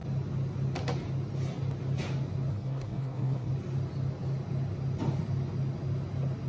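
A steady low machine hum that pulses about four times a second, with a few light knocks as a chef's knife slices through a terrine and meets a plastic cutting board.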